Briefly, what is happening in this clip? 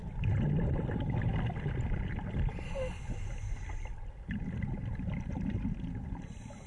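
Underwater sound of scuba breathing through a regulator.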